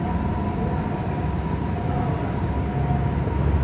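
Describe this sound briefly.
A steady hum of two high tones over a low rumble.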